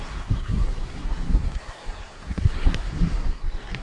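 Running water splashing and gurgling, over a low, uneven rumble that drops away briefly about one and a half seconds in.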